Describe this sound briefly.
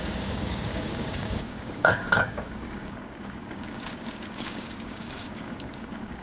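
A saucepan on a gas stove: a steady hiss of simmering water when the lid comes off.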